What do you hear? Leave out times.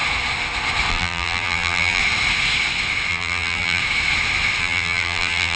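Small scooter engine running at riding speed, with wind rushing over the microphone.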